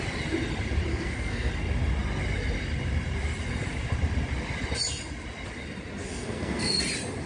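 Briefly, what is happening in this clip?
Freight train of container and tank wagons rolling past close by.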